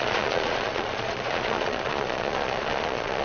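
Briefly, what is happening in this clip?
Steady rain falling on a car's roof and windshield, heard from inside the cabin, swelling and easing in waves.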